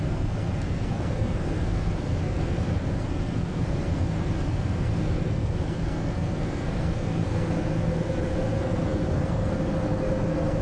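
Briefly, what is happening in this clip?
Steady road and engine drone inside a car cabin cruising at about 100 km/h, with faint humming tones that drift slowly in pitch.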